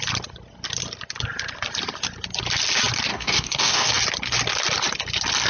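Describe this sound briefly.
Clear plastic bag crinkling and rustling as it is handled and pulled open.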